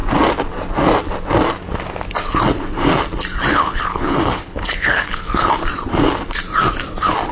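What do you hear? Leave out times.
Close-up crunching and chewing of packed shaved ice in the mouth: a dense, continuous run of rapid crunches.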